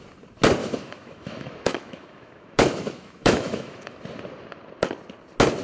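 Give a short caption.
A 16-shot, 30 mm calibre firework cake firing its shots in sequence.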